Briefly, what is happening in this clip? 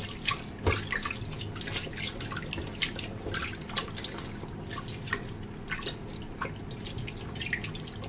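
Chicken wings being washed by hand in a steel bowl of water with salt and cornstarch.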